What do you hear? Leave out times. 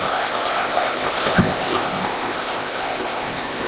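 Steady, even background hiss with a few faint, brief ticks; no bird call is heard.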